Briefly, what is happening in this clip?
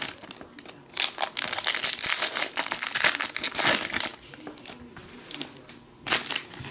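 Foil wrappers of Panini Prestige basketball card packs crinkling and tearing as the packs are ripped open and handled by hand, in irregular bursts with short pauses.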